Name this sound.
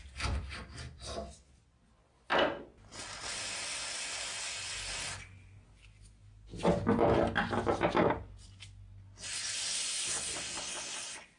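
spray can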